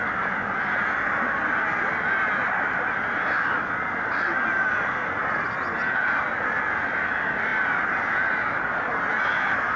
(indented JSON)
{
  "title": "Lithuania, Utena, town birds",
  "date": "2011-04-12 12:20:00",
  "description": "crows and gulls and smaller things",
  "latitude": "55.51",
  "longitude": "25.61",
  "altitude": "105",
  "timezone": "Europe/Vilnius"
}